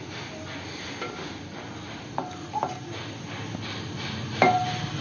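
Wooden spatula knocking against a large aluminium pot three times, about two and a half, three and four and a half seconds in, the pot ringing briefly after each knock, the last the loudest. Underneath is a steady low hiss from the pot of coconut-milk gravy heating on the gas burner.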